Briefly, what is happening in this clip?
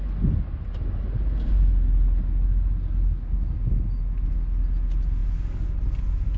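A vehicle driving along a dirt trail: a steady low rumble of engine and tyres, with a few brief knocks and rattles from the rough ground.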